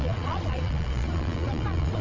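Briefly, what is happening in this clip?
Murmur of several people's voices, no one speaking clearly, over a steady low outdoor rumble like street traffic.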